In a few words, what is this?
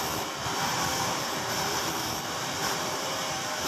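power tool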